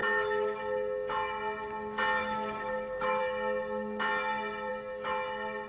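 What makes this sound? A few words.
church bell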